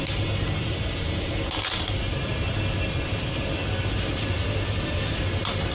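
A few short knife clicks and taps as peeled onions are cut on a steel counter and the pieces set into a metal dish, the loudest a brief clatter about one and a half seconds in, over a steady low hum.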